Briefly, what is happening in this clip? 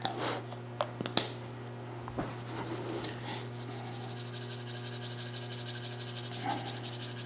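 A few sharp clicks as the plastic cup and seed shaker are handled.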